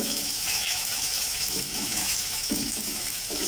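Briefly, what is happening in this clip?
Flour-coated cauliflower florets sizzling steadily in hot oil in a wok, with a wooden spatula scraping and knocking against the pan at irregular moments as the pieces are turned.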